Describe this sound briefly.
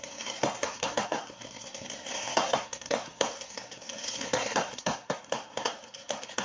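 Fireworks launching and bursting into gold crackling stars: rapid clusters of sharp pops and crackles.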